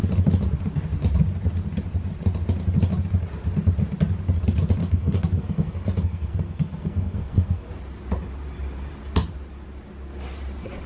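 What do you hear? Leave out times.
Typing on a computer keyboard.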